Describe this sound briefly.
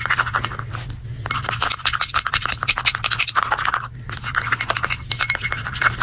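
A plastic spoon stirring thick lotion-and-shampoo slime in a glass bowl: rapid, continuous clicking and scraping.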